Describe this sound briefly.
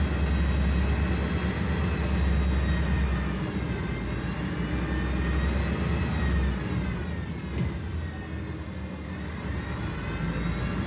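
Scania L113CRL city bus heard from inside the cabin: its rear-mounted 11-litre six-cylinder diesel and drivetrain run under a steady low rumble. A whine rises and falls in pitch several times as the bus speeds up and slows.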